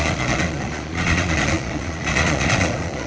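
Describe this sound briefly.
Freight train cars rolling past at close range.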